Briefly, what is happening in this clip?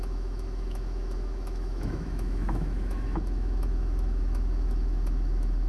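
Car engine idling, heard from inside the cabin: a steady low rumble with scattered faint clicks.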